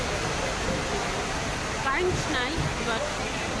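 Steady rushing noise of many wall-mounted electric fans running in a crowded hall, with people's voices talking over it from about two seconds in.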